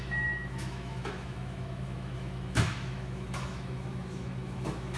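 A countertop high-speed oven beeps near the start as its door is pulled open. A hot mesh basket of fried chicken is then taken out and handled, giving a string of knocks and clanks; the loudest is a sharp clank about two and a half seconds in. A steady low hum runs underneath.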